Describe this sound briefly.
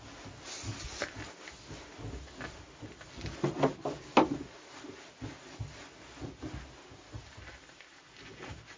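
Short hissing spritzes from a hand pump spray bottle of cleaner onto a bare metal floor panel, between stretches of rubbing as the panel is wiped down.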